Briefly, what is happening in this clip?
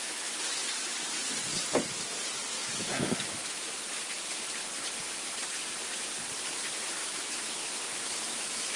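Heavy rain pouring down, a dense and even hiss.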